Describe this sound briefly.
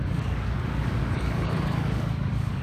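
Steady low outdoor background rumble.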